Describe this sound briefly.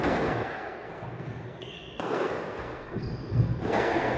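Squash rally.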